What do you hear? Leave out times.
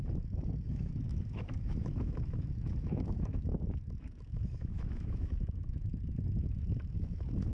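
Banshee Spitfire mountain bike descending rough rocky singletrack: a constant low wind rumble on the camera's microphone, with tyres crunching over dirt and rock and frequent clatters and knocks from the bike.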